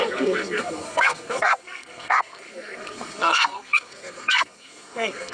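A dog barking, about six sharp barks at uneven intervals, starting about half a second in.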